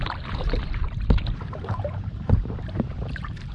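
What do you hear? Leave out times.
Kayak being paddled on calm water.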